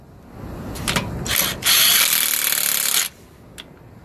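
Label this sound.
impact wrench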